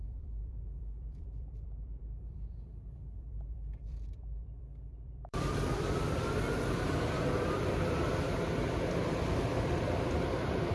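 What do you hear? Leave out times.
First a low, muffled rumble inside the car.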